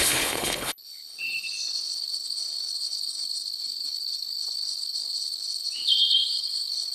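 About a second and a half of rustling, clicking handling noise that cuts off abruptly. Then a steady, high-pitched chorus of chirping crickets, with one short rising chirp about six and a half seconds in.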